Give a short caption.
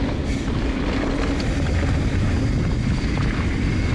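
Mountain bike descending a dirt trail: a steady rush of wind on the microphone mixed with the tyres rolling and the bike rattling over rough ground.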